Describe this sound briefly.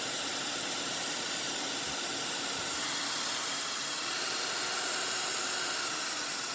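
Handheld vacuum cleaner running flat out, its suction driving a small Lego turbine engine: a loud, steady rush of air with a high whine.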